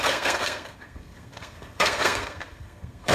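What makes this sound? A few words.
rattle bottle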